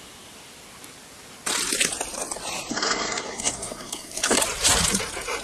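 Footsteps crunching on a forest floor of dry pine needles and twigs: irregular sharp crunches that start about one and a half seconds in, after a faint hiss.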